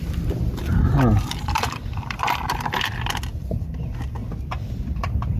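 Several sharp clicks and clinks of a flathead screwdriver against the bare metal floor of a car, the loudest about two seconds in, then a few faint ticks.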